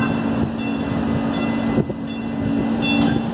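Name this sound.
crossing bell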